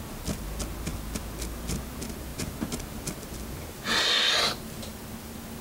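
A credit card scraping and tapping ground pepper into a line on a paper towel, about ten quick scrapes over two or three seconds. A little after four seconds in comes one hard snort through the nose, the pepper being sniffed up, the loudest sound here.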